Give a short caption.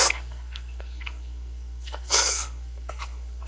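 A man eating instant cup ramen close to the microphone.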